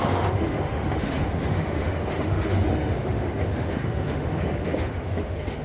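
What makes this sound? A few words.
freight train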